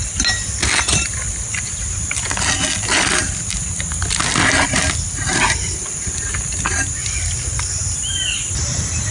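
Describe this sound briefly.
Old rusty scissor car jack being handled and set down.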